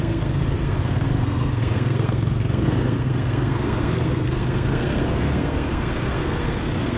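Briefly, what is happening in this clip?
Dirt bike engine running steadily while the bike is ridden along a trail, its engine note rising and falling a little as the rider works the throttle.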